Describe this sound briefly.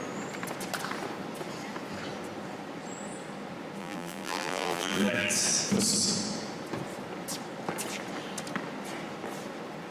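Tennis ball bounced a few times on an indoor hard court before the serve, as faint separate knocks.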